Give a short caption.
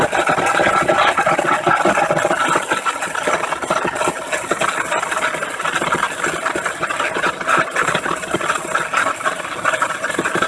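Water boiling and bubbling in the lower glass bulb of a Don Pedro vacuum coffee maker on a hot electric hotplate, the steam pushing water up the tube into the upper bowl.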